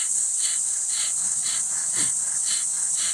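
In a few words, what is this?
breathing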